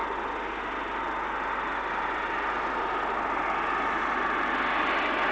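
Boeing 727's three Pratt & Whitney JT8D turbofans, a steady jet roar growing louder as the airliner flies low toward the listener.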